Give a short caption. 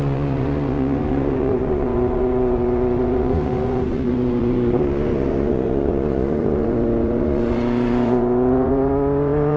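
Honda CBR600RR inline-four with a slip-on exhaust under way, its pitch rising and falling gently with the throttle and breaking off and stepping several times as it changes gear. Wind rush sits under the engine throughout.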